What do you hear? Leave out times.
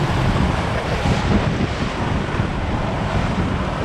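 A tinny's outboard motor running under way through choppy swells, its note rising and falling, mixed with wind buffeting the microphone and water rushing and splashing against the aluminium hull.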